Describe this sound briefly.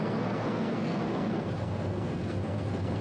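Norfolk & Western 611 steam locomotive sounds in edited cuts.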